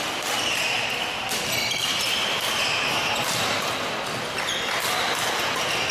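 Badminton rally: sharp racket hits on the shuttlecock a second or two apart, over background chatter in a large sports hall.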